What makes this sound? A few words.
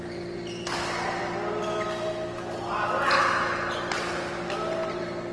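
badminton shuttlecock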